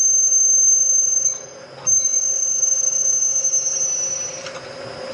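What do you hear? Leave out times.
Metalworking on a small engine block-off plate.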